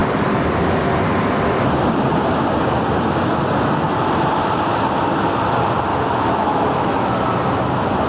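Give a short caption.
Steady, loud noise of heavy road traffic on a busy multi-lane city road, with a few faint high squeals here and there.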